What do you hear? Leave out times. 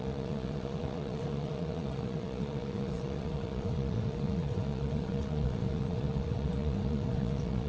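Cabin noise of an Embraer 175 jet taxiing, its twin turbofan engines near idle.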